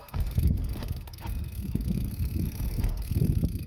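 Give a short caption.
Mountain bike going down a rough dirt trail, heard from its handlebars: tyres rumbling over dirt and roots, with the bike knocking and rattling over bumps.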